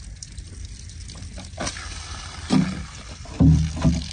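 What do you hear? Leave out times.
Hollow thumps of a plastic jerrycan knocking against the pump and being set down on the ground.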